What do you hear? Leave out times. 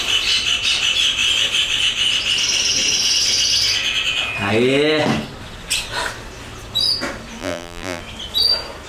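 A songbird singing in long, varied high-pitched phrases.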